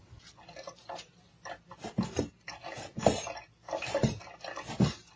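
A cleaver chopping boiled beef tripe on a wooden cutting board: a series of knocks starting about one and a half seconds in, the loudest roughly a second apart with lighter taps between.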